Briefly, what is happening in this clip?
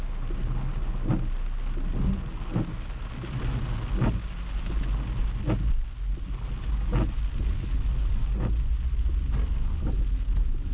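Car driving in heavy rain, heard from inside the cabin: a steady low road and engine rumble.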